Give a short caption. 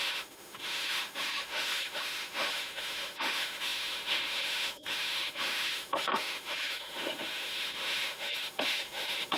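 A stiff hand brush scrubbed back and forth along a burned cedar board in quick repeated strokes.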